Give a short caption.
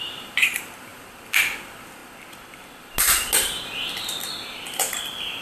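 Eggs knocked against the rim of a glass bowl and cracked open.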